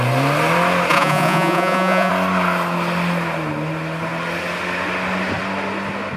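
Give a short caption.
Competition car engines running hard up a hillclimb course. The engine note climbs with the revs and drops back at each gear change, in two separate runs split by a cut.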